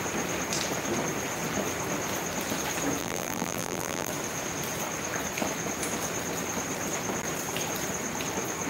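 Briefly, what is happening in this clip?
Steady rain falling on leaves and paving: an even hiss with scattered drip clicks. A cricket's continuous high trill runs over it.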